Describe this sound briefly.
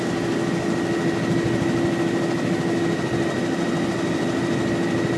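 Steady engine and airframe drone of a light aircraft in flight, heard from inside the cabin, with a constant hum and a thin whine over it.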